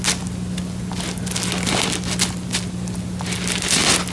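Argentine black and white tegu biting and chewing scrambled egg: soft, irregular wet clicks and crackles of its jaws, coming in clusters, over a steady low hum.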